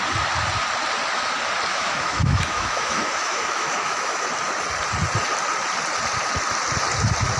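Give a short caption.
Steady rushing of a muddy river in flood, its fast current churning past the bank. A few short low thumps break through.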